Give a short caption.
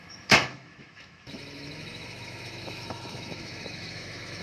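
Diesel engines of earthmoving machines (dump truck and bulldozer) running under load, their drone growing louder and fading as they work.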